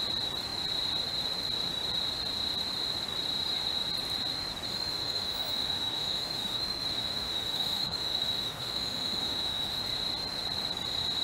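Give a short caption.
A steady, high-pitched chorus of night insects, crickets trilling without a break.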